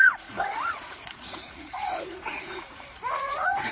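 Young children squealing and crying out in play in a pool, a loud high squeal right at the start, then more gliding cries and a longer wavering one near the end, with some water splashing.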